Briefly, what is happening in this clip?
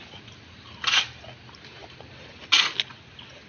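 Hoe blade chopping into damp, stony garden soil.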